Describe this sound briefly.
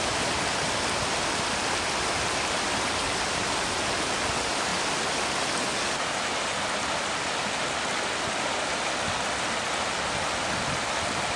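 Shallow stream rushing over rocks, a steady wash of water noise.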